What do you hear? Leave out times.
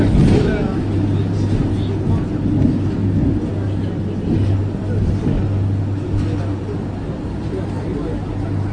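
Hong Kong double-decker electric tram running along the street, heard from on board the upper deck.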